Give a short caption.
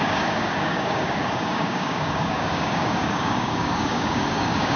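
Twin-engine business jet landing.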